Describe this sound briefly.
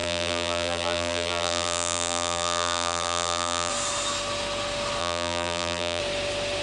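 Sliding-table panel saw running steadily, its motor and blade giving a loud, even hum with one strong tone.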